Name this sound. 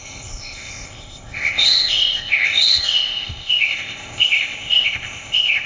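birds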